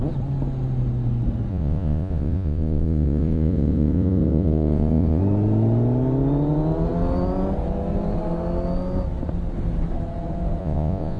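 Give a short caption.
Kawasaki Z900 inline-four engine heard from the rider's seat at road speed, its pitch rising several times as the throttle opens and dropping back between, over steady wind noise.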